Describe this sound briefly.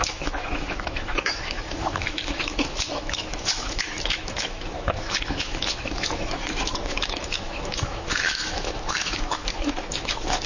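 Close-miked eating: wet chewing and slurping of soft food taken from a metal spoon, with the spoon clinking and scraping against a stainless-steel bowl. The sounds come in a run of clicks and smacks.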